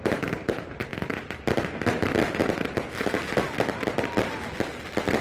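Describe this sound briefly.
Fireworks barrage at close range.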